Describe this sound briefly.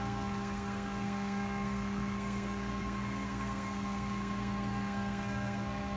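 CNC milling machine running a Kennametal 5720VZ16 3-inch shell mill through a face-milling cut on a metal block. It makes a steady cutting hum with a few fixed-pitch tones over a hiss of coolant spray and chips.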